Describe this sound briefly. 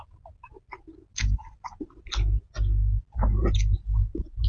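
Close-miked chewing and mouth sounds from someone eating rice and fried salted fish by hand, with many short crisp clicks and wet smacks. A low hum cuts in and out several times.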